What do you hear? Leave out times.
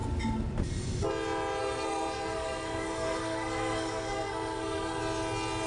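Diesel freight locomotive's air horn blowing as the train reaches a level crossing.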